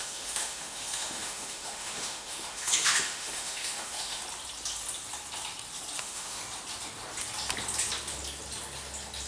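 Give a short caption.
A 1960s Segulift two-speed traction elevator at work: a steady rushing hiss with a low hum in stretches, dotted with small clicks and a few louder knocks.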